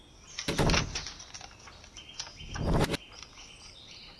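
Two short clusters of knocks, as on a wooden door, about two seconds apart, over a steady background of birds chirping.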